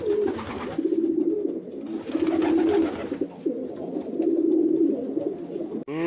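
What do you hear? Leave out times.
Pigeon cooing over and over, a run of low coos in short phrases.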